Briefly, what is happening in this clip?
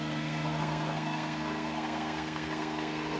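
Bell 47 piston-engined helicopter flying low crop-spraying passes, engine and rotor running steadily.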